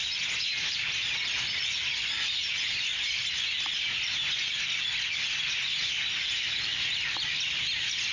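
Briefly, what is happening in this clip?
A dense, steady chorus of many birds chirping and calling at once, a whole flock sounding together in the trees at dusk.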